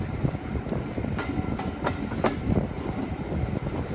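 A "Thumper" diesel-electric multiple unit running along the track, heard from an open carriage window: a steady rumble from the train, with the wheels clicking and knocking at irregular intervals over the rails.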